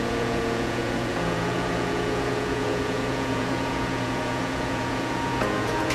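Steady low electrical hum with a faint hiss, a background room tone, with a single sharp click near the end.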